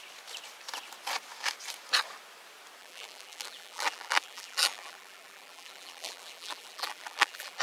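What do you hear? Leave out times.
A kitchen knife cutting the rind off a whole pineapple.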